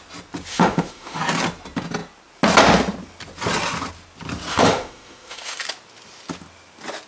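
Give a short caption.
Cordless drill working on the cast-iron parts of a wood vise: a few short bursts.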